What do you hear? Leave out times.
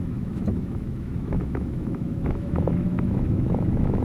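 A car driving slowly on slushy, snow-covered streets, heard from inside the cabin.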